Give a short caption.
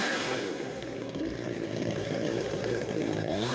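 Ported Coocheer 6200 two-stroke chainsaw running steadily at high revs while its carburettor is being leaned out.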